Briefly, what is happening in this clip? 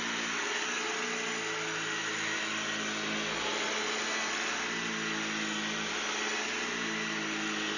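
Hoover Lightweight 1340 upright vacuum cleaner running on carpet.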